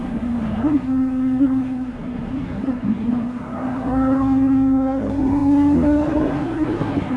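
Honda Hornet's inline-four engine running while the motorcycle is ridden, heard from the rider's position with a low rush of wind noise. Its note holds steady, then climbs slowly over the second half and drops off just before the end as the throttle comes off.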